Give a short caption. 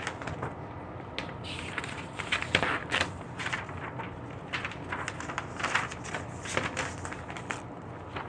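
Sheets of paper rustling and crinkling as they are leafed through by hand: faint, irregular crackles.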